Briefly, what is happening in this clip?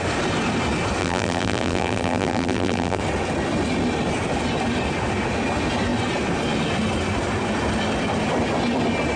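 An express train's passenger coaches rolling past at speed: a loud, steady rumble of wheels on the rails with clickety-clack.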